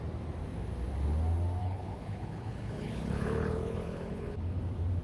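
City road traffic: cars and a small truck passing close by, engine and tyre noise over a steady low rumble.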